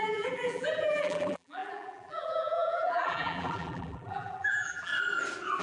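Small dog giving high-pitched, drawn-out yelps and whines one after another, with a short break about a second in.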